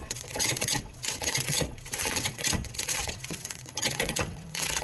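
Hydraulic floor jack being pumped by its handle to raise a car, with repeated uneven clicks and creaks. The creaking is the plywood under the jack crumbling as it presses down onto the gravel floor.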